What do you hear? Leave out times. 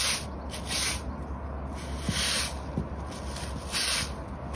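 Stiff hard-bristle push broom sweeping dirt and dry leaves across concrete paver bricks in a series of scratchy strokes.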